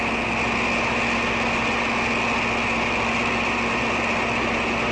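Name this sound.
machine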